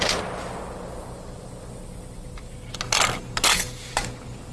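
Pump-action shotgun: after a quiet stretch, a few sharp clacks come a little past halfway, then a shot rings out near the end.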